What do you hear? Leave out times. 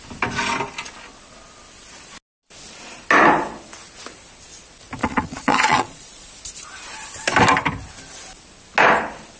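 Glass jars and plastic food containers being lifted out of and set down on refrigerator shelves, giving a series of separate knocks and clatters. Chickens are calling between them, with a rooster crowing.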